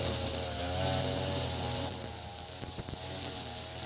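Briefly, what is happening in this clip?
Ogawa BG330 33cc two-stroke brush cutter running at cutting speed, its 2.4 mm square nylon line whipping through long grass. The engine note wavers up and down as the line meets the grass, with a few sharp ticks.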